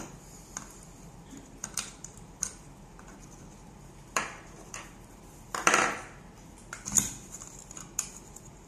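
Hard plastic fountain pipe and nozzle pieces clicking and knocking as they are fitted together and set down on a wooden table. The clicks are scattered, with a louder rattle about five and a half seconds in.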